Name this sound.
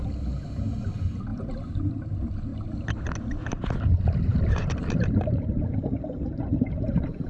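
scuba bubbles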